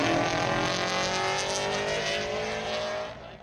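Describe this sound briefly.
A car engine revving.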